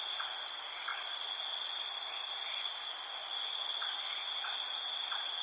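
Steady, high-pitched chorus of insects, with several continuous tones sounding at once and no pauses.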